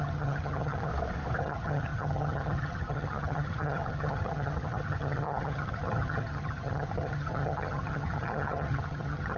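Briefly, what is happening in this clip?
Kayak paddle blades dipping and splashing in calm sea water, stroke after stroke, with water washing along the hull of a sit-on-top kayak.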